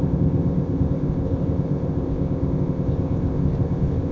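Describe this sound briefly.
Airliner cabin noise in flight: a steady, deep drone of jet engines and rushing air, with a faint steady whine above it.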